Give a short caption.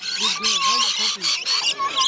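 A crowd of rainbow lorikeets screeching and chattering without a break while they squabble over a feeding dish. The calls are loud, harsh and high-pitched.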